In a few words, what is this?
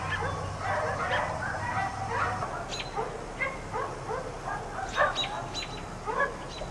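dog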